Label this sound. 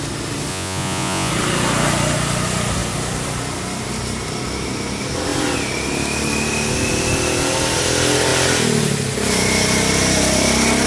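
vehicle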